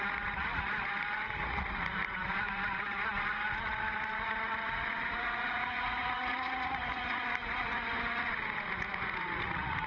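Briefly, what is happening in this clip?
Iame X30 125cc two-stroke kart engines at racing speed, heard from onboard. The revs climb steadily along the straights and fall away as the karts brake into corners.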